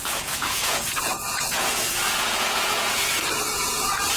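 Garden hose pistol-grip spray nozzle hissing steadily as it sprays water, a little louder from about two seconds in.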